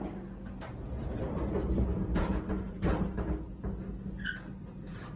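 Steady low hum inside a stationary air-conditioned train coach, with a few sharp knocks and clatters of a door being handled and a brief squeak near the end.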